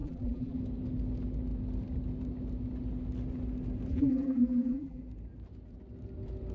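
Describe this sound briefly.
Jet airliner slowing on the runway just after touchdown, heard from a cabin window seat over the wing: a steady rushing roar of the engines, most likely in reverse thrust, and of the rollout.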